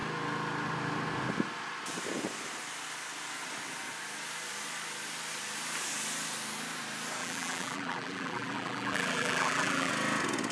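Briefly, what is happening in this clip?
Gasoline pressure washer running, its small engine humming steadily under the loud hiss of the high-pressure water spray, which changes as the spray starts, stops and hits different surfaces.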